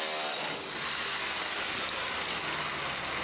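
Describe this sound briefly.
Electric angle grinder with a sanding disc grinding rust off the steel rear wheel-well of a 2007 Chevy Silverado pickup.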